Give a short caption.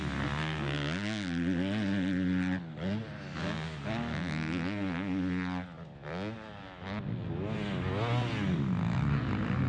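Motocross bike engines revving hard, their pitch rising and falling again and again as the throttle is opened and shut.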